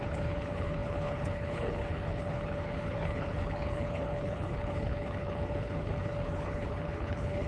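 Cruise boat under way: a steady engine drone with a constant hum running through it, unchanging.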